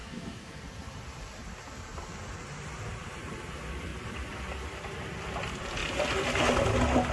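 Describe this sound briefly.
Heavy earthmoving machinery working loose rock.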